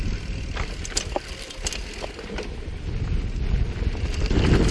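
Wind buffeting the microphone of a camera moving fast along a dirt trail, a steady low rumble that eases in the middle and builds again near the end. Several sharp clicks and rattles from the ride over rough ground fall in the first half and again near the end.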